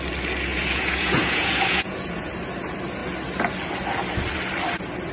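Butter sizzling and frying in a nonstick pan as a dark sauce is poured in and stirred with a wooden spoon, with a couple of light knocks. The sizzle is loudest for the first two seconds, drops abruptly, and cuts off near the end.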